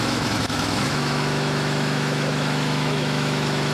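Honda HF2417 ride-on mower's V-twin engine running steadily on choke just after a successful start; its note settles and steadies about a second in.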